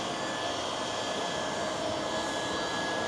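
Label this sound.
jet engine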